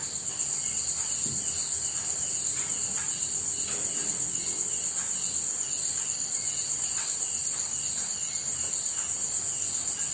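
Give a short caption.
Steady, loud chorus of night insects such as crickets: a continuous high shrill trill with a fine pulsing, and faint scattered taps underneath.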